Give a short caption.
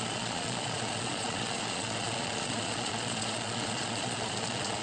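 Pork dinuguan stew simmering in a pan on the stove.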